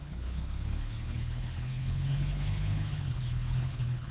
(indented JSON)
{
  "title": "Maribor, Studenski gozd - forest ambience",
  "date": "2012-05-30 13:30:00",
  "description": "Maribor Studenski forest ambience. cars everwhere.\n(SD702 DPA4060)",
  "latitude": "46.56",
  "longitude": "15.61",
  "altitude": "280",
  "timezone": "Europe/Ljubljana"
}